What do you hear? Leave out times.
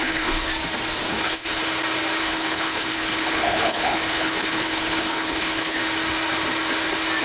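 Homemade pneumatic breathing-assist machine running: a steady hum and hiss of air.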